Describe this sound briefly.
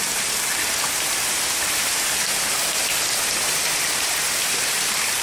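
Heavy rain falling steadily as an even hiss, with water pouring off corrugated roof eaves onto the paved courtyard.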